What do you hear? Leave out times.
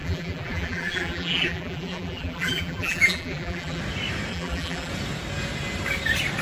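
Long-tailed shrike singing on and on.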